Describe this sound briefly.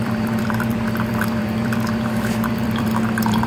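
OXX Coffeeboxx single-cup coffee maker brewing: a thin stream of hot liquid pours steadily into a ceramic mug over the machine's steady pump hum.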